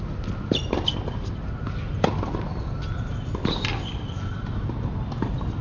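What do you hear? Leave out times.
Tennis rally on a hard court.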